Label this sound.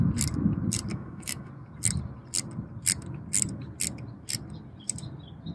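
ratchet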